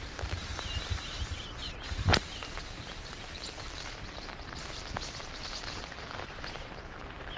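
Forest ambience: faint, scattered bird chirps over a steady background noise with a low rumble, and one sharp knock about two seconds in.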